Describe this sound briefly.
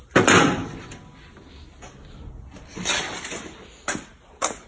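Handling noise from rummaging through garage hardware: scattered clicks and knocks.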